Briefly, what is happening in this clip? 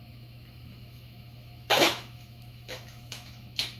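Duct tape being pulled off the roll and wrapped around a broom handle.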